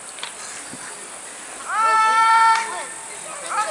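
A long, drawn-out shouted word of parade-ground drill command, rising into a single held pitch for about a second. A second, shorter shouted command follows near the end.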